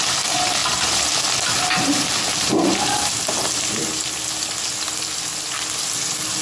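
Sliced onions sizzling in hot mustard oil in an iron kadhai: a steady frying hiss, with one knock a little under three seconds in.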